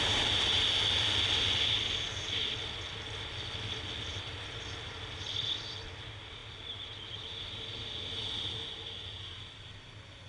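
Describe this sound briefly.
Ride-along sound of a Honda Nighthawk 750's inline-four engine with wind and road noise at speed.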